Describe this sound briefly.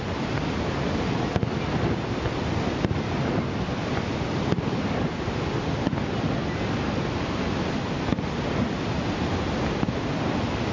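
Steady rush of a large waterfall's falling water, Niagara Falls, with a few faint scattered clicks.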